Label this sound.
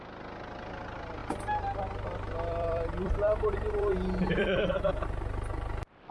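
car engine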